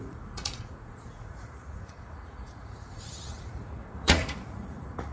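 A short 55 lb horse bow shot once: the string is released about four seconds in with a single sharp snap as the arrow leaves.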